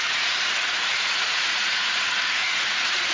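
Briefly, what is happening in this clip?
HO-scale model freight train rolling past close by, a steady rattling clatter of its wheels on the track.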